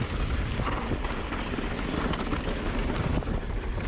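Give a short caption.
Wind buffeting an action camera's microphone as a Yeti SB150 mountain bike descends a dirt singletrack at speed, with tyres running over the dirt and frequent clicks and knocks from the bike rattling over bumps.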